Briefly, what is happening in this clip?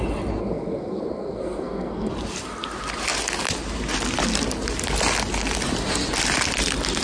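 Footsteps through dry brush and leaf litter, with twigs and dead branches crackling and snapping underfoot.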